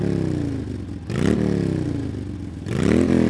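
An engine revved three times, each rev climbing quickly and then dying away slowly.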